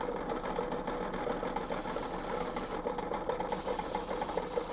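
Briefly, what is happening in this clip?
Motor-driven grinding wheel of a Solingen Pliestbock running with a steady hum while a table knife is ground at the joint between blade bolster and handle to take off lead residue. A higher hiss comes and goes in stretches over the steady hum.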